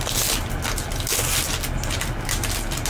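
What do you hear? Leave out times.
A sealed trading-card box being slit open with a box cutter and its packaging handled.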